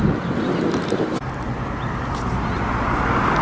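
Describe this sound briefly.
Road traffic with wind noise on the microphone.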